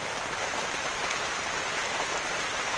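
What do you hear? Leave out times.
Heavy rain falling steadily on the surrounding leaves, an even hiss with a few louder drops.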